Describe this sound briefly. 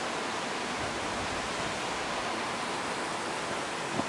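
Waterfall rushing steadily, slowly getting quieter.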